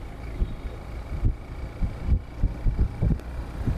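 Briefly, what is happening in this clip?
Road traffic heard from a moving vehicle: engine and tyre noise, with wind rumbling on the microphone in uneven gusts.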